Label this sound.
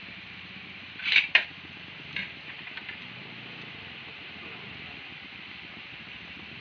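pot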